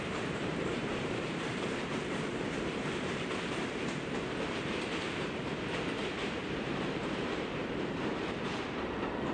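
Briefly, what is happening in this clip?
R32 subway train pulling out of an elevated station.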